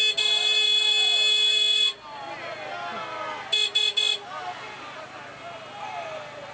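A vehicle horn honking: two short toots, then a long blast of about two seconds, and a little later three quick toots, over the voices of a crowd.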